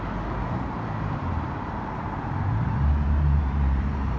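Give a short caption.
Alexander Dennis Enviro400 MMC double-decker bus pulling away from the stop. Its engine rumble builds and grows louder.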